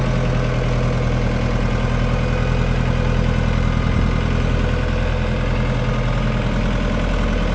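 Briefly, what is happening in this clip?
Fiat-Allis backhoe loader's diesel engine idling steadily.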